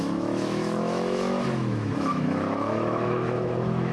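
Jeep engine running under load as it crawls over rocks, its pitch rising and falling with the throttle and dipping briefly about two seconds in.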